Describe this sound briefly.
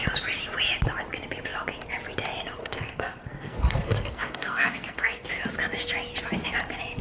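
A young woman whispering.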